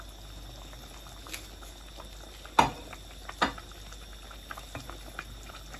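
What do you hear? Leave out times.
Mackerel and cauliflower curry simmering in a stainless steel pot, bubbling with small scattered pops.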